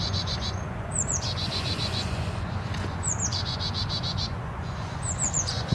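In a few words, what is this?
animal call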